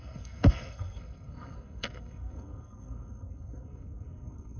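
Handling noise from picking grapes off a vine by hand close to a phone microphone: one sharp knock about half a second in and a lighter click about a second and a half later, over a faint steady high-pitched tone.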